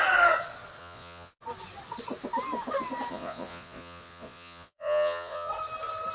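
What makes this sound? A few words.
chicken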